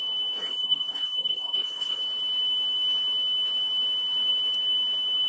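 Steady 3 kHz test tone played back from tape on a TEAC X-10M reel-to-reel deck at 38 cm/s, one unbroken pitch over faint hiss. The tone is held very steady, measuring about 0.013% wow and flutter.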